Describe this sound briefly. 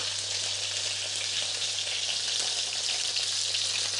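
Beef steak searing in ghee in a hot pan: a steady sizzle with small pops and crackles as the fat renders.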